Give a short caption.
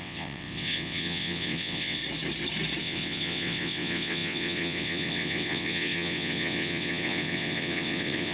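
Excavator at work on road repairs: its diesel engine running under a steady, loud mechanical noise from the work.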